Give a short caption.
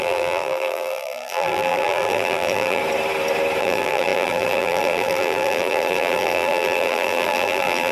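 Benchtop mini milling machine running with a steady motor whine while cutting down a metal part.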